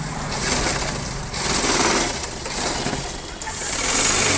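Sewing machine stitching fabric in three runs of about a second each, with a rapid mechanical rattle that eases between runs.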